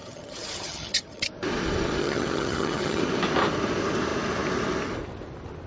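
Propane camp stove burner hissing steadily under a pot of boiling water, then stopping abruptly; two sharp clicks come shortly before the hiss starts.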